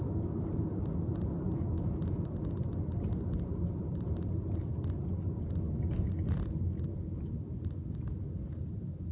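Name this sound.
car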